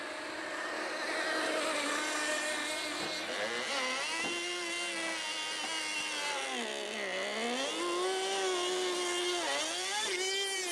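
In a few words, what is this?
model boat engine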